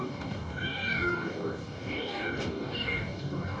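A six-month-old German Shepherd puppy whining: four or five short, high-pitched whines, the longest about a second in and falling in pitch at its end.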